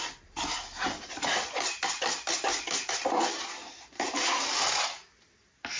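A quick, irregular run of clicks and scrapes of a tool against a paint cup, like paint being stirred and scraped out, with one sharper knock near the middle, followed by a short hissing scrape.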